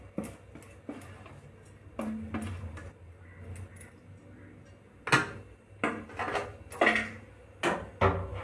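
Stainless-steel kitchenware clinking and knocking: a few light clicks, then about seven sharp metallic knocks with a short ring in the second half, as a steel plate and bowl are handled and tapped together.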